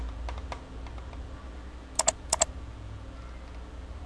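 Computer mouse clicks: two quick pairs of sharp clicks a little past two seconds in, after faint light tapping in the first second.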